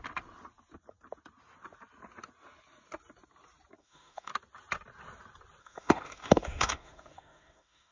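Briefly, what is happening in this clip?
Hard plastic toys being handled and moved on a carpet.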